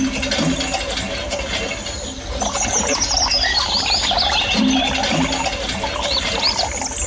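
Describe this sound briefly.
Songbirds chirping and trilling in a busy, overlapping chorus of short rising and falling calls.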